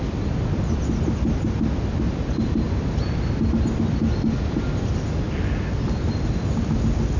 Wigierski Park Narodowy, Piertanie, Krasnopol, Polen - Piertanie, Wigierski Park Narodowy, Suwałki - woodpecker near a clearing
Piertanie, Wigierski Park Narodowy, Suwałki - woodpecker near a clearing. Forest ambience, birds and crickets. [I used Olympus LS-11 for recording]